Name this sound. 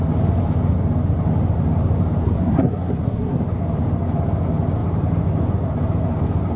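ship engine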